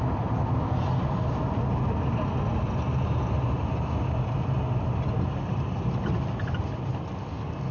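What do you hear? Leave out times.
City traffic heard from inside a car: a steady low engine and road rumble, with horn toots from the surrounding traffic.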